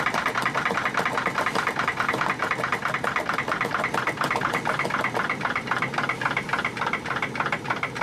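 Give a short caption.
Model PMR 1B1 steam drilling engine, a 1-inch-bore double-acting horizontal steam engine, running slowly with a quick, even beat. It is slowed because cold feed water pumped into the boiler has reduced the head of steam.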